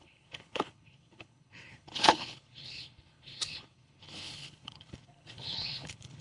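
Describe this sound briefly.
Hands handling a cardboard box and small objects on dry dirt, making scattered clicks, taps and knocks. Birds call a few times in the background.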